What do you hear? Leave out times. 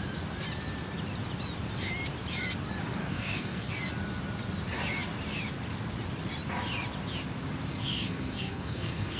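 Steady high-pitched insect trill.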